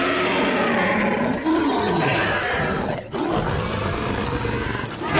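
Uruk-hai roaring from the film's soundtrack: several long roars in a row, their pitch gliding up and down, then a steadier held cry near the end.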